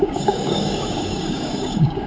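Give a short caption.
Scuba diver breathing through a regulator underwater: a short hissing inhale.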